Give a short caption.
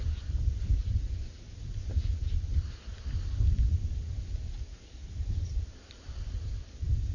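Wind buffeting the microphone as an unsteady low rumble, with small birds chirping faintly here and there.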